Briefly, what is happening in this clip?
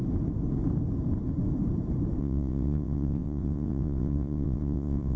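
Boeing 777-200ER's Rolls-Royce Trent 892 engines and airframe heard from inside the cabin as the jet rolls along the runway for takeoff: a steady low rumble.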